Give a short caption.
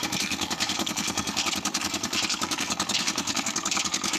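Small stationary diesel engine running steadily with a rapid, even beat, turning flat belts and line-shaft pulleys.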